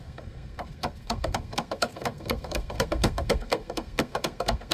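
Hand ratchet wrench clicking in quick runs of strokes, several clicks a second, as bolts are tightened.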